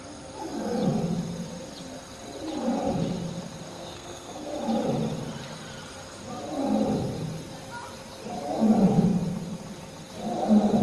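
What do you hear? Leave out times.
Lion roaring.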